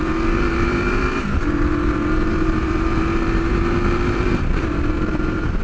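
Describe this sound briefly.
1973 Honda CB450 parallel-twin engine pulling under acceleration, its pitch climbing steadily.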